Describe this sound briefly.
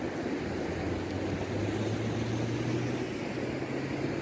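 Jet ski engine droning steadily offshore.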